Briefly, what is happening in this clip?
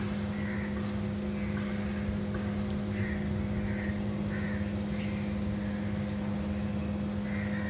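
Birds calling in many short, irregular calls over a steady low hum that holds one unchanging pitch throughout.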